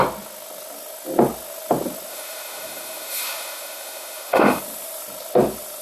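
Wooden-handled lathe chisels knocking against a pine tool cabinet's rack as they are slotted in: five sharp wooden knocks, the first the loudest, with a faint steady hum underneath.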